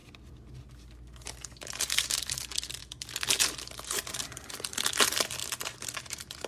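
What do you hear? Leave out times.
Foil wrapper of a Topps Chrome baseball card pack being torn open and crinkled by hand.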